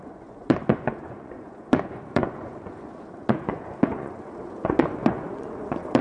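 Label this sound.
fireworks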